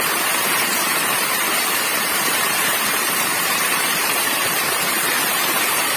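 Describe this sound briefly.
Small waterfall: thin streams of water falling over a rocky bank and splashing onto rock and into white water below. A steady, hissing rush with little low rumble.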